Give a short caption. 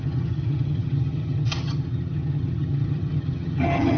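Metal lathe running with a steady motor hum.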